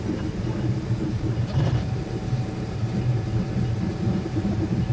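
A steady low hum with a short noise about two seconds in.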